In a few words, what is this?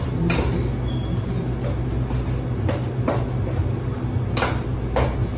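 saucepan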